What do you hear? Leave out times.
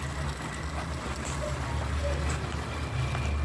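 Motorcycle engine running on the move, with road and wind noise.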